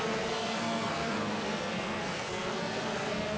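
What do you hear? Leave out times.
A field of four-cylinder enduro race cars running together, many engines blending into one steady, dense drone.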